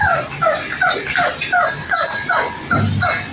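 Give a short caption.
Whippet puppy whimpering.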